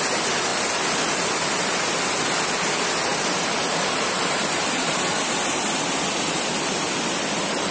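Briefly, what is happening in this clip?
Waterfall pouring over rocky ledges into a pool.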